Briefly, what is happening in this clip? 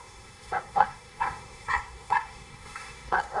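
Cat meowing in a steady run of short, high mews, some rising and falling.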